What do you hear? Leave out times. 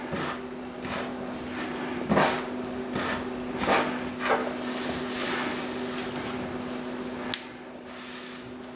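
Hands squashing cold butter and egg yolk into flour on a wooden worktop to start a shortcrust dough.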